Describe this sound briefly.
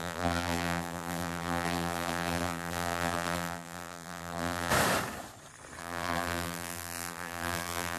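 A plastic tarpaulin rustling and crackling as it is shaken out and dragged over a stack of harvested rice straw, in a string of noisy swishes.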